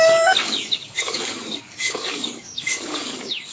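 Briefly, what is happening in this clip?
Cow being milked by hand.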